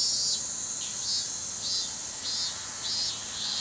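Cicadas singing: a steady high-pitched drone, with a second, lower call pulsing a little under twice a second over it.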